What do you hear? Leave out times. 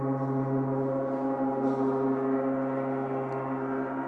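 Gongs played continuously, their ringing overtones blending into one dense, sustained wash over a deep hum that swells and ebbs slowly.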